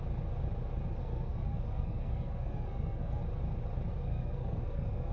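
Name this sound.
bus engine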